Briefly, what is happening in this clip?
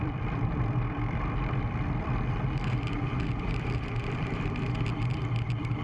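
Wind rushing over the microphone of an action camera on a bicycle moving at speed.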